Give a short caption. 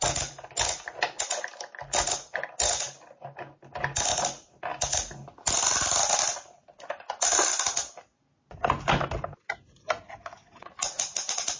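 Handling of a small plastic toy mechanism.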